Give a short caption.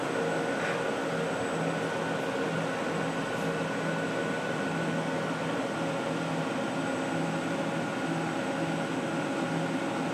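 Universal Instruments Advantis AX-72 pick-and-place machine running.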